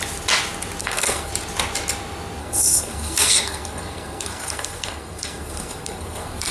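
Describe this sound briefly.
Scattered clicks and taps of hands handling a plastic Lego Technic model and its pencil arm.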